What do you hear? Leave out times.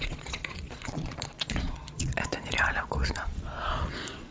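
Close-miked chewing of shrimp fried rice, with wet mouth sounds and many small clicks.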